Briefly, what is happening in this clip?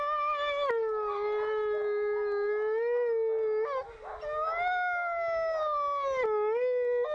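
A female wolf howling at close range.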